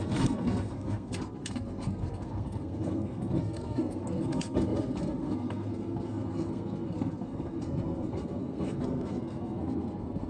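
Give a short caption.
Steady road and engine noise of a moving car heard from inside the cabin, a low rumble with scattered light clicks.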